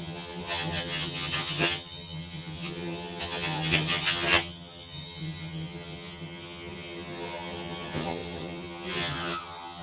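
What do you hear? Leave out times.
Electric centrifugal juicer's motor running, its pitch sagging and recovering several times as pieces of ginger are pushed down the feed chute onto the spinning cutter.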